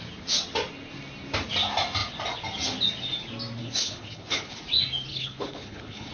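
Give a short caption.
A few short, high bird chirps among frequent sharp knocks and rustles.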